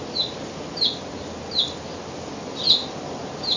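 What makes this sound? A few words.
house finch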